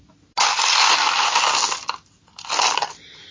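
A bag of mixed metal and glass beads poured out onto a table, the beads clattering for about a second and a half, then a short second rattle.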